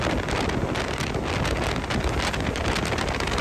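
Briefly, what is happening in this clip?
Wind buffeting a microphone held out of a moving passenger train's window, over the steady running noise of the train on the rails.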